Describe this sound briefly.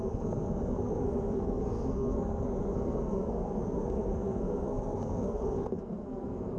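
Wind rushing over a handlebar-mounted camera's microphone with a road bike's tyres rolling on a paved path: a steady low rumble.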